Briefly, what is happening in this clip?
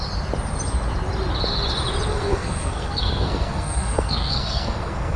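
Outdoor rural ambience: songbirds chirping in short, repeated trills over a steady low rumble, with a few faint, irregular knocks.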